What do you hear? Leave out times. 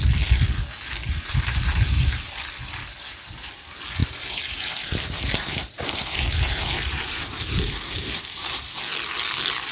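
Water from a garden hose hissing and splashing onto a concrete step and the ground, with a few low rumbles now and then.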